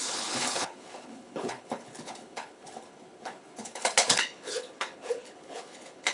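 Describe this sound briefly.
Tap water running into a stainless steel sink as a refillable filter cartridge of granular media is rinsed and shaken under it, with scattered clicks and rattles.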